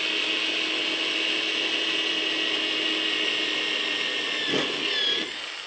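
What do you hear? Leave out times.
Handheld electric drill working on the aluminium sheet panel of a satellite dish.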